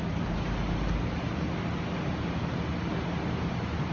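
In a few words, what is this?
background noise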